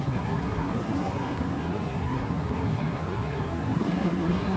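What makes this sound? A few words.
ferry engine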